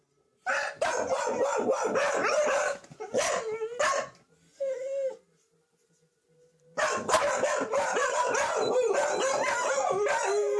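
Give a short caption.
Dog howling like a wolf, long wavering howls mixed with yips and barks, in several bouts broken by short pauses.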